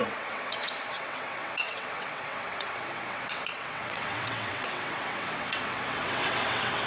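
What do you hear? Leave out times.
Chopsticks and a spoon clicking against ceramic bowls as people eat: scattered light, sharp clicks.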